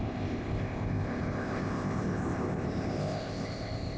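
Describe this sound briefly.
Twin-engine jet airliner on final approach passing low overhead.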